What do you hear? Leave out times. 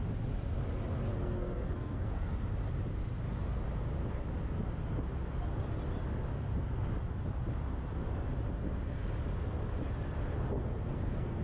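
Steady wind rush on the microphone mixed with a motorbike's engine and tyre noise while riding along a town road, with other traffic around. The noise is dense and low and stays even, without any sharp events.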